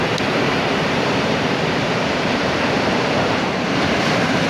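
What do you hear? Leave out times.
Ocean surf breaking and washing onto the shore, a steady rushing noise that swells and eases slightly, with some wind on the microphone.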